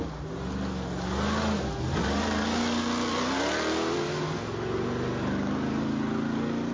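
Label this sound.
race car engine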